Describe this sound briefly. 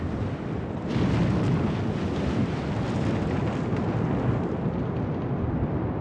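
Snow avalanche pouring down a cliff face.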